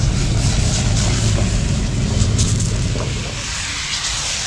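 Steak sizzling in a hot frying pan over a wood campfire, a steady hiss.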